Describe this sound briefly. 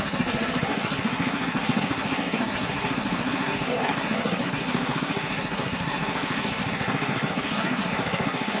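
Tractor engine running steadily while the front-end loader handles a log.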